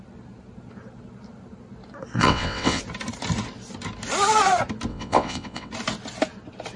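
A VHS tape's cardboard sleeve and black plastic cassette being handled. A single sharp knock comes about two seconds in. A scraping rustle with a brief squeak follows as the cassette slides out of the sleeve, then a few light plastic clicks as it is set down.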